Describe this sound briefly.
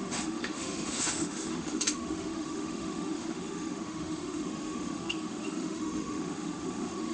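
Propane gas forge burner running with a steady rushing noise. Now and then there is a sharp metal clink as hot steel is worked with tongs and a bar in a bench vise.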